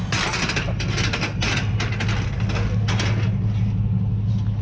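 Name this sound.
scrap metal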